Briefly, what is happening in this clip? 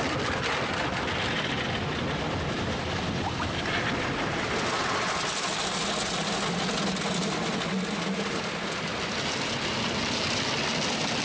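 Brushes of a Ryko Softgloss Maxx rollover car wash scrubbing the car under spraying water, heard from inside the car. The sound is loud and steady.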